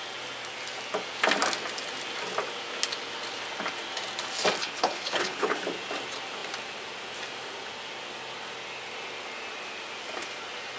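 Handling sounds from a small plastic plant pot being knocked out and an orchid pulled free: scattered light taps and rustles, with chunks of coconut husk potting mix falling and pattering onto the bench, in one cluster about a second in and another around four to six seconds in.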